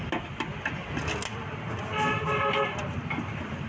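Sharp metallic clicks of a socket tool against the under-cover bolts, with a car horn sounding once for about a second, about two seconds in.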